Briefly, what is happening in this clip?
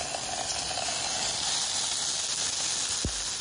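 Knife chopping on a wooden cutting board, a run of sharp taps.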